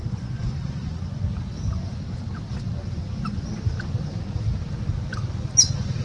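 Outdoor ambience: a steady low rumble of wind on the microphone, with faint short chirps scattered through it and one sharp click near the end.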